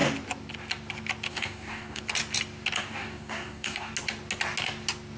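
Typing on a computer keyboard: irregular key clicks in short runs, with one louder knock just after the start.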